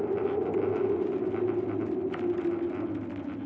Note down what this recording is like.
A stormy night at Taubanesentralen, which use to serve as the central machine hub of the transport wires carrying coal from the surrounding mines. Recorded with contact mics.